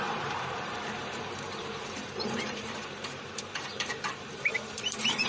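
Canary nestlings giving a few thin, short, high squeaky peeps, mostly in the second half, with some small clicks over a steady low hum.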